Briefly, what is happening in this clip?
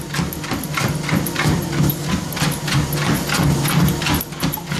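A Rhodesian ridgeback's paws striking a running ProForm treadmill belt in a quick, even jogging rhythm, over the steady hum of the treadmill's motor.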